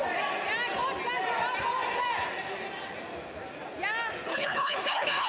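Several voices calling out at once over crowd chatter: coaches and spectators shouting to the grapplers. The calls thin out in the middle and pick up again about three and a half seconds in.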